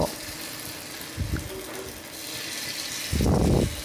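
Batter sizzling softly in hot oil in the wells of a cast kuzhi paniyaram pan, growing slightly brighter about three seconds in. Near the end comes a short, louder scraping as a spoon scoops batter from a plastic bowl.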